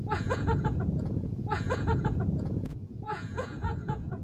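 Short bursts of voice that sound like laughter, about every one and a half seconds, over a steady low rumble.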